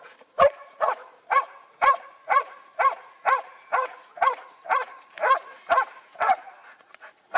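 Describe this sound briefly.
Belgian Malinois barking at a helper hidden in a protection-training blind, a bark and hold.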